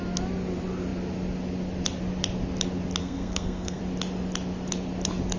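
A toddler gives a short falling coo right at the start and babbles briefly near the end. Throughout, sharp clicks come about two or three times a second over a steady low hum.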